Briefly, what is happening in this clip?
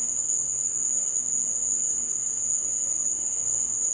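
Night insect chorus of crickets trilling in one steady, unbroken high-pitched drone.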